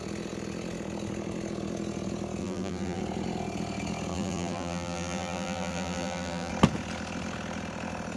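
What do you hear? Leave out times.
Stihl chainsaw cutting through a log at full throttle, its pitch wavering as the chain bites into the wood.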